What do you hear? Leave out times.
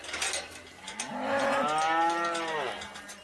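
Corriente cattle mooing.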